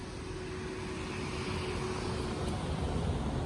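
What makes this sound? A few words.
vehicle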